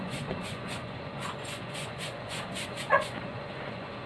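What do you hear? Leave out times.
A dog barking in short, high yips.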